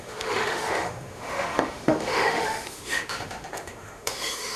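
Metal ladle stirring and scraping around an aluminium kadhai of boiling milk-and-sugar syrup in repeated swishing strokes, with a couple of sharp clinks of metal on the pan about one and a half seconds in.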